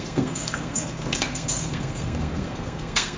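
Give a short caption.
Forks clinking and scraping on plates, with close-up wet, crunchy chewing of cucumber and lettuce salad.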